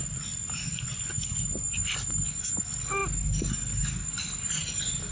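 Macaques foraging on leaf-littered ground: faint scattered rustles and clicks over a low rumble, with one short wavering call a little before three seconds in.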